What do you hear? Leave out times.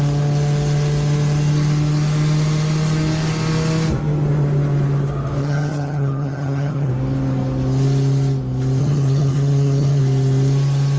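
Race car engine heard from inside the stripped cockpit, running hard under load, with wind and tyre noise.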